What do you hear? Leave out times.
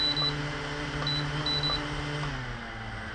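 JJRC X1 quadcopter's brushless motors idling after arming, a steady hum, with a run of short high beeps from the transmitter.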